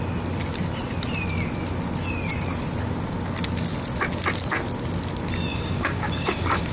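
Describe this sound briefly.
Mallards feeding on popcorn in grass: quick clicks and crunches of bills picking and snapping up the kernels, with duck calls now and then.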